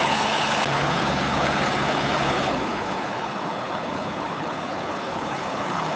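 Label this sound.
fire truck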